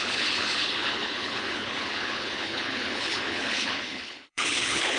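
Water jet from a hose spray gun hissing steadily as it washes the chassis of a tipper truck. There is a short break about four and a half seconds in, and then the spray comes back louder and sharper.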